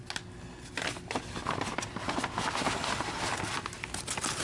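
Thin, translucent old paper vacuum bags rustling and crinkling as they are handled: two sharp clicks at first, then from about a second in a dense crackle that grows louder.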